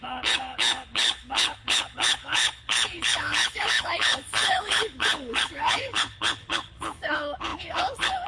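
A flamingo honking close by, a fast goose-like run of short calls at about four a second. The calls are loudest in the first half and ease off toward the end.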